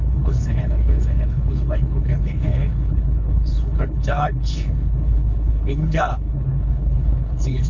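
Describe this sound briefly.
Steady low rumble of a car's engine and tyres heard from inside the cabin while driving, with a man's voice over it.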